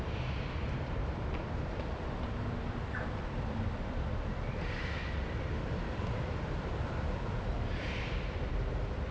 neoscenes: Broadway Center garage entrance